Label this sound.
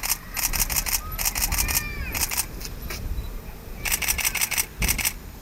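camera shutter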